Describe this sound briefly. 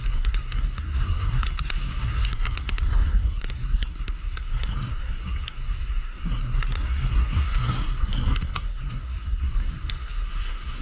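Wind buffeting the microphone over the wash of breaking surf on an ocean beach. Scattered sharp clicks run through it, with a thin steady whine.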